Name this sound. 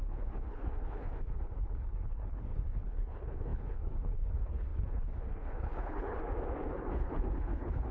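jet airliner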